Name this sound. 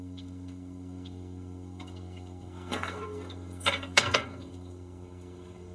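stove door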